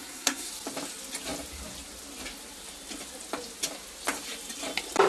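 A metal spatula stirring poha frying in a kadhai, with irregular clinks and scrapes against the pan over a steady sizzle, and a louder clank near the end.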